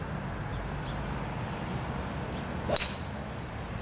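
Golf driver striking a ball off the tee: one sharp crack about two and a half seconds in, over a steady low background rumble.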